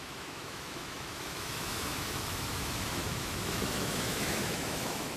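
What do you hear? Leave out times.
Surf.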